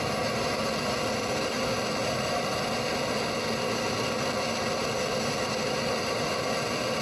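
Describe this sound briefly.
Handheld gas torch burning with a steady, even hiss as its flame heats a small steel part to red heat for oil blackening.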